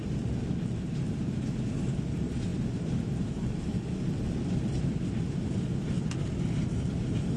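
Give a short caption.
Airbus A330 cabin noise while taxiing: a steady low rumble of the engines and the airframe rolling on the ground, heard from inside the cabin.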